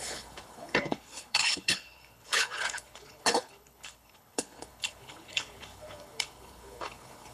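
Metal utensils clinking and scraping against a stainless steel bowl as bibimbap is mixed and scooped up, in a string of sharp separate clicks.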